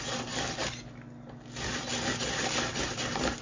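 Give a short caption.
Cabbage being grated in a Tupperware Fusion Master rotary cone shredder: a scratchy rasping in two spells.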